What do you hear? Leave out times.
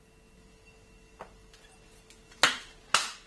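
Handling of a plastic mayonnaise squeeze bottle: a faint click.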